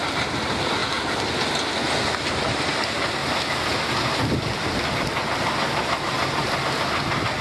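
Stone-crushing plant running: the crusher and its conveyor belts make a steady, dense clatter and rumble as crushed gravel pours onto the piles.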